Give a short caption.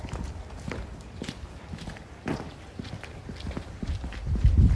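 Footsteps of several people walking on wet paving, a run of short shoe scuffs and knocks.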